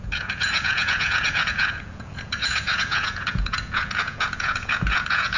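Metal teaspoon stirring a wet paste of curd, honey and green tea in a small glass bowl, scraping and clinking quickly against the glass. It comes in two spells with a short pause about one and a half seconds in.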